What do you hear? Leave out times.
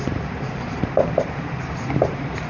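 A marker writing on a whiteboard: soft scratchy strokes with scattered light taps of the tip against the board.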